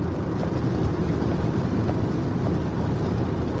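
Steady low rumble of road and engine noise inside a car's cabin while driving.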